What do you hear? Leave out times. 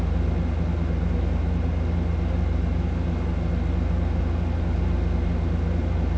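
A steady low rumble with a faint hum, and a few brief thumps.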